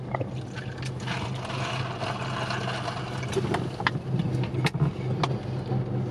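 Car engine running, heard from inside the cabin as a steady low hum, with a few sharp clicks and light rattles about three and a half to five and a half seconds in.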